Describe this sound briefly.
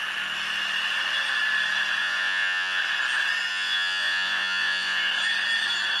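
Abrasive cut-off disc on an angle grinder cutting through steel angle bar, a steady high grinding whine under load.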